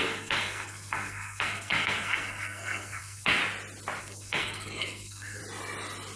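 Chalk on a blackboard: faint, irregular taps and short scrapes as a word is written and a box is drawn around it.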